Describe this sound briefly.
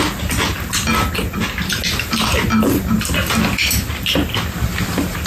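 Mealtime eating sounds: slurping and chewing spoonfuls of soup and curry, with spoons clicking against bowls at irregular moments.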